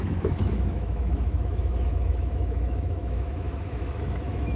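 Suzuki Avenis 125 scooter's single-cylinder engine running as it rolls slowly over a rough dirt and stone track, under a steady low rumble from the ride.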